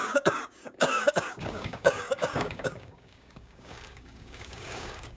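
A young man coughing and making short throaty noises in quick succession for about the first second and a half, then a quieter low steady noise.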